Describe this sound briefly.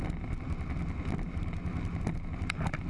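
Pink Power Wheels ride-on toy Jeep driving along asphalt, heard from a camera mounted on the toy: a loud, steady rumble of its wheels and electric drive with a low hum.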